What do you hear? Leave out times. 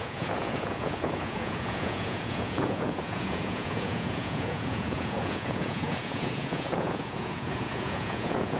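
Freight cars of a manifest train rolling past close by on a grade: steady wheel-on-rail noise with a continual clatter of clicks as the trucks cross rail joints.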